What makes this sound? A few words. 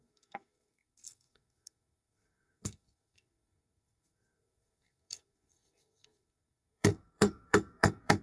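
tapping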